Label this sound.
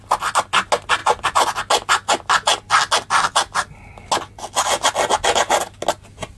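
file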